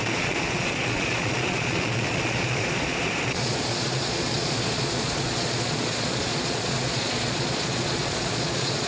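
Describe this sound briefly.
Heavy rain pouring down, with water streaming off a roof edge, as a steady, even rush.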